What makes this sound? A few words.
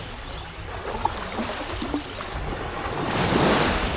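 ocean waves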